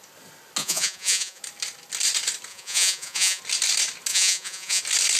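A 3x3 Rubik's cube being turned at speed in a timed solve: quick runs of plastic clacking from the layer turns, in bursts with short pauses, starting about half a second in after a quiet moment.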